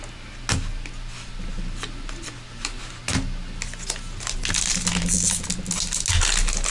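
Foil wrapper of a Panini Certified Football card pack being torn open and crinkled by hand, mostly in the second half. Before that, a few light clicks as cards are handled.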